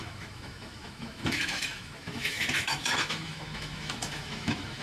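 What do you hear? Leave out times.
Dishes and kitchen utensils being handled: irregular knocks and clatters.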